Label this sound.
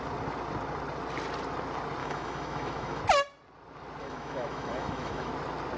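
air horn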